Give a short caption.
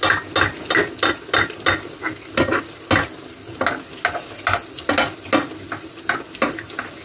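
Hot oil crackling and popping around squares of almond-stuffed rghaif pastry frying in a pan.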